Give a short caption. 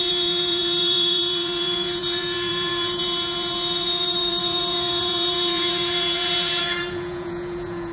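CNC router spindle running with a steady high whine while it cuts MDF, with a hiss from the cut and the dust extraction.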